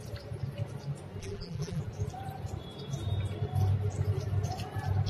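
Samosas deep-frying in oil in a kadhai: a steady sizzle with many small, quick crackles and pops.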